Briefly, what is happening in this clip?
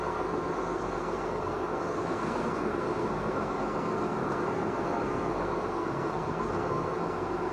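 Crawler bulldozer's diesel engine running steadily at a constant pitch.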